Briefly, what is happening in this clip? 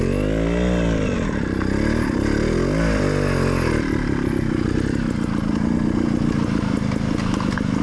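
GasGas TXT 250 trials bike's two-stroke single-cylinder engine running at low revs, with repeated throttle blips that rise and fall in pitch several times. The bike is new and still being run in.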